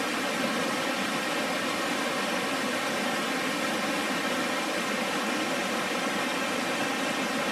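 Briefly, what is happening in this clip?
Water cascading down a tiered waterfall: a steady, unbroken rush with little deep rumble.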